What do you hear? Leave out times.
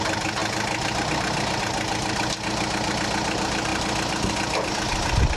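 Loader tractor's engine running steadily.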